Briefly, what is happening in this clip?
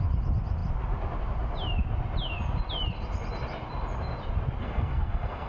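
Distant steam train approaching, a steady rumble under heavy wind on the microphone.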